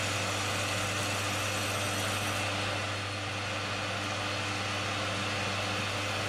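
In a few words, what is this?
metal lathe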